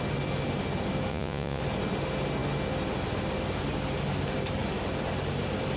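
Steady rushing noise of a running engine, with a faint high whine and a low hum. A single faint click comes about three-quarters of the way through.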